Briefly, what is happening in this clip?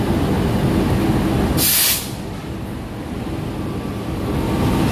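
Passenger train running on rails, a steady rumble.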